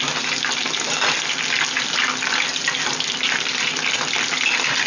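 Batter-coated mushroom pieces deep-frying in hot vegetable oil: a steady crackling sizzle.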